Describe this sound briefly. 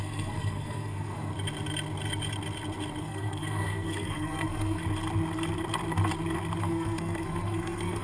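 Road noise of a bicycle riding on wet asphalt, picked up by an action camera mounted down by the front tyre.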